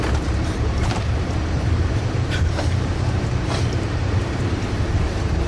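A bus in city traffic, heard from inside the cabin: a steady low engine and road rumble, with a few brief clicks over it.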